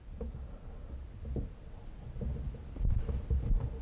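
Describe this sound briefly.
Allen wrench turning in the locking set screw of a metal faucet lever handle.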